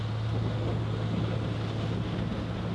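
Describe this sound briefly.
Volvo L70F wheel loader with a front-mounted Øveraasen snowblower running steadily while blowing snow into a truck: a steady low hum under a rushing noise.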